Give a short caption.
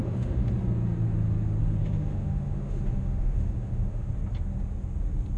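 Dodge Charger AWD engine heard from inside the cabin, accelerating as the car pulls out onto the road.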